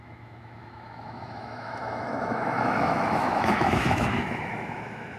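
A vehicle passes close by: a rush of engine and road noise swells to a peak about four seconds in, then fades.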